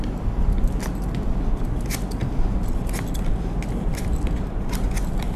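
Tarot cards being handled and dealt out by hand onto a cloth-covered table: a string of light, irregular card clicks and flicks over a low steady hum.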